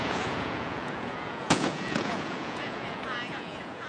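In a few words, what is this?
fireworks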